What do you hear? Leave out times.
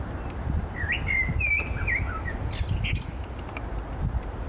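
Male common blackbird singing.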